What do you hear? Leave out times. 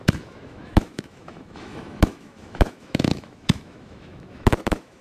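Consumer aerial fireworks going off in rapid succession: many sharp shots and bangs.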